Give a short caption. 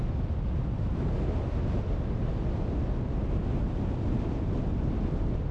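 Steady wind rushing over the microphone with the low rumble of a car driving along the road.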